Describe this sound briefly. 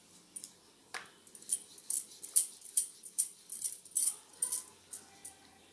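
Rolling pin knocking and clattering against a round rolling board as paratha dough is rolled out.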